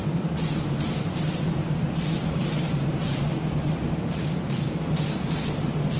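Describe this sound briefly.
Air spray gun spraying paint.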